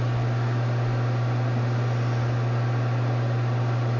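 Steady low electrical-sounding hum with an even hiss behind it, and one brief sound about a third of half a second in.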